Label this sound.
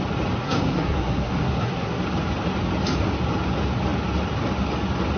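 bakery machine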